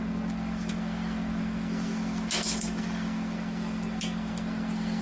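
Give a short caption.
Metal clicks and clatters of valve springs, retainers and the lever-type valve spring compressor being worked on a cast-iron 5.7 Vortec cylinder head.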